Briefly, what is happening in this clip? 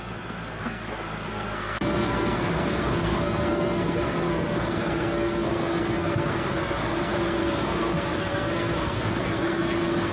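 Farm tractor's diesel engine running steadily and growing louder as the tractor drives up toward the listener.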